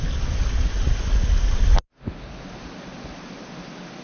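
Water rushing into an aquarium with a loud, steady rushing and deep rumble: the flow turned up for a water change after a formalin–malachite green treatment. It cuts off suddenly about halfway through, leaving a much quieter steady hiss of background noise.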